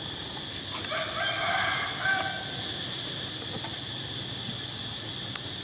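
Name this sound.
rooster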